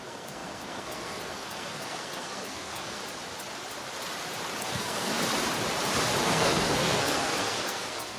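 Ocean surf: waves washing onto a sandy beach, a steady rush that swells to its loudest about six seconds in and then eases off.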